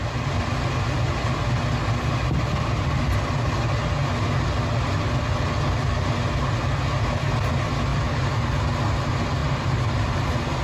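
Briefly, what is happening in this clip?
Steady low drone of shop machinery running.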